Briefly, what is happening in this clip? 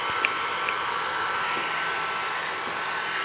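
Handheld electric heat gun running steadily, its fan and hot air blowing as it warms vinyl wrap to soften it.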